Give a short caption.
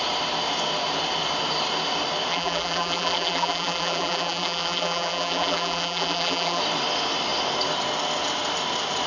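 Small turret lathe running steadily while machining a model diesel engine crankcase, its motor and gearing giving a constant whine.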